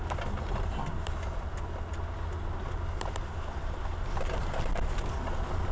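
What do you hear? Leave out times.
Suzuki jeep driving slowly over a rough off-road dirt track, heard from inside the cab: a steady low engine and road rumble with frequent knocks and rattles as the body jolts over bumps.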